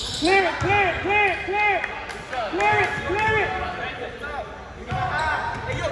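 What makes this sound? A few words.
basketball bounce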